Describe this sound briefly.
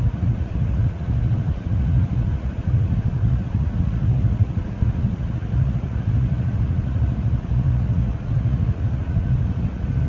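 A steady low engine-like rumble.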